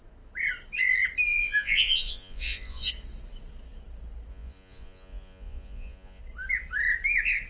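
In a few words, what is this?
blackbird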